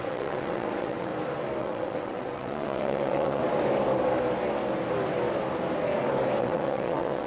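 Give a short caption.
NASCAR Cup stock cars' V8 engines running at racing speed: a steady engine drone, with repeated falling-pitch sweeps as cars pass by.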